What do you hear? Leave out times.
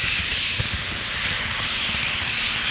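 HO scale model train running on its track, heard from a camera riding on the train.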